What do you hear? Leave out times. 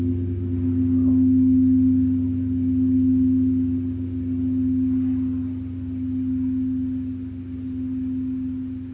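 Gong and singing bowls ringing out after being struck: a low hum and a sustained middle tone slowly fade.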